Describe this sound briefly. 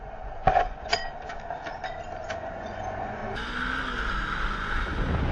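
Motorcycle running in traffic.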